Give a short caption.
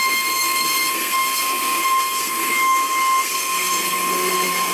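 CNC router spindle running with a steady high-pitched whine while its bit carves a relief pattern into a hardwood panel, with an even hiss of cutting over it.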